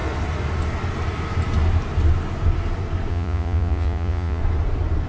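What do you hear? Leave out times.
Traffic noise heard from inside the cabin of an electric car waiting at a red light: a steady low rumble with passing vehicles.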